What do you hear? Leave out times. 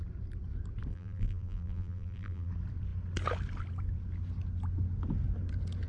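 Kayak on open water: a steady low rumble of wind and water around the hull.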